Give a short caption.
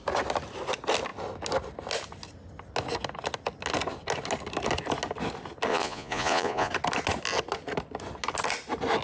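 A toy's clear plastic blister pack and cardboard backing card being handled and opened by hand. It comes in spells of irregular crinkling, crackling and sharp clicks, with quieter pauses between them.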